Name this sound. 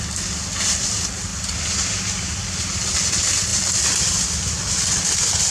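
rustling leaves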